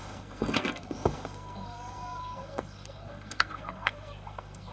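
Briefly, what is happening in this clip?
Small metallic clicks and knocks as a brass filler cap is handled and fitted onto a filler hole of a 1937 Petter M-type stationary engine, which is not running.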